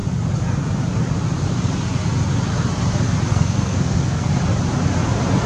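Steady outdoor background noise: a continuous low rumble with hiss, like distant road traffic, with no distinct event standing out.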